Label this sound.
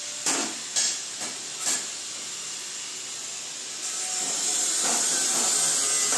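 hiss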